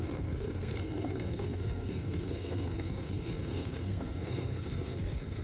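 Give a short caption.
Beef kalbi sizzling and crackling on a gas-fired yakiniku table grill as dripping fat flares up through the grate, over a steady low hum.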